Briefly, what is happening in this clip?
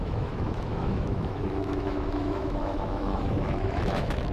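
Helicopter rotor and engine noise with wind, a steady loud rush over the breaking surf of big waves.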